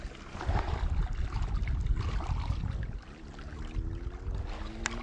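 Wind buffeting the microphone in a low, uneven rumble, with small waves lapping. From about halfway through, a droning hum comes in and rises slowly in pitch.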